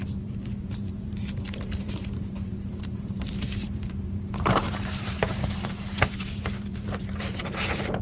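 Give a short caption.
Paper rustling and scraping as hands press and smooth a photo print down onto a painted journal page.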